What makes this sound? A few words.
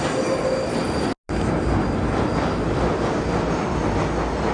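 subway train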